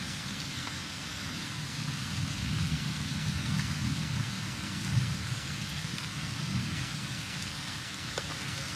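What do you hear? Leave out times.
Steady rain hiss with scattered sharp drop ticks.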